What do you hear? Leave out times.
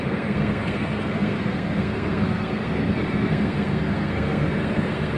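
Steady machinery drone: a low hum with faint, unchanging higher whines, the sound of an oilfield camp's running equipment.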